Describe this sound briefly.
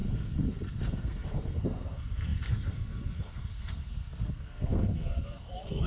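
Water splashing and sticks and mud being pulled and knocked about as a beaver dam is torn apart by hand, over a heavy low rumble, with many short irregular knocks and splashes.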